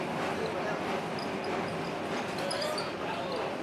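Ride inside a moving vintage streetcar: a steady clatter and rattle from the car body and its wheels on the rails, with voices in the background.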